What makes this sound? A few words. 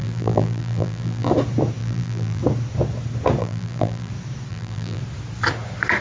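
toy figures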